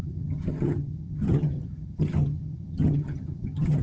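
A steady run of dull thumps, about one every three-quarters of a second, over a low rumble.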